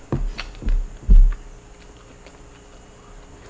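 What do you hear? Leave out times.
Close-up chewing and wet mouth sounds of someone eating a handful of buttered shrimp and rice, with scattered clicks and smacks.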